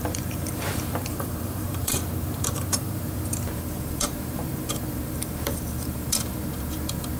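Blank metal dog tags clicking lightly against a metal template as they are set into its cut-outs one by one: a few sharp, irregularly spaced ticks.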